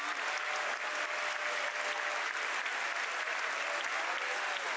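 A large audience applauding steadily, a long ovation of continuous clapping.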